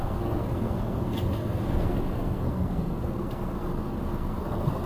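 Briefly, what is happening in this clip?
Iveco Urbanway 18 articulated city bus idling at a standstill, its rear-mounted engine giving a steady low drone with a constant hum.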